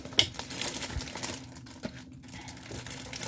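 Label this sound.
plastic packaging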